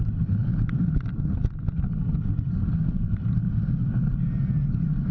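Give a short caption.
Mountain bike riding over a rough dirt trail, heard from a camera mounted by the front wheel: loud, steady rumble of wind and tyre noise, with many clicks and knocks as the bike jolts over bumps.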